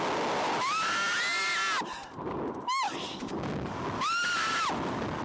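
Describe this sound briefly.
Two riders screaming as a reverse-bungee slingshot ride flings them.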